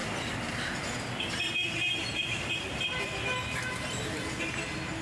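Steady street-traffic noise: a large motor vehicle's engine running close by, a low continuous rumble, with faint high-pitched tones coming and going.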